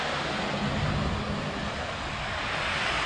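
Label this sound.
ocean waves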